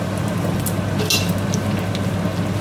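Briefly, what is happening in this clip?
Spring rolls deep-frying in a wok of hot oil: a steady sizzle, with a dozen or so sharp clicks and knocks scattered through it as a wire spider skimmer turns the rolls against the wok.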